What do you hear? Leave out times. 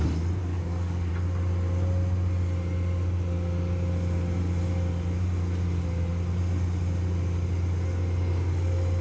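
Komatsu PC210 hydraulic excavator's diesel engine running steadily under load while digging, its note dipping and rising as the work changes.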